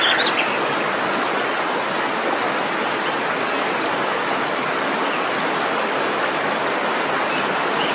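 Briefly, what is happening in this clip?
River water rushing steadily.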